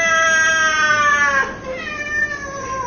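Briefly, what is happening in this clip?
Several domestic cats meowing for food at an empty bowl.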